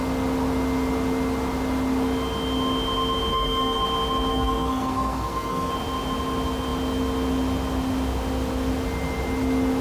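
A faint, steady hum made of several held pitches, some of which come in and fade out partway through, over low background noise.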